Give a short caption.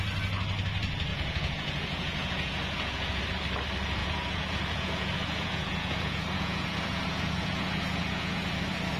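Taiwanese-made Bandsaw 36 band sawmill running and sawing a Bayur log into boards. A steady machine hum with a sawing hiss over it.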